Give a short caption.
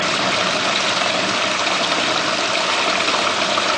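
Steady running and trickling water from a backyard water feature, an even splashing that holds at one level throughout.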